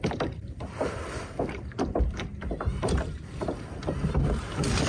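Small knocks and clatter of gear against a plastic sit-on-top kayak hull. Just before four and a half seconds in comes a heavy thump, then a loud rush of splashing water as the kayak rocks hard and nearly capsizes.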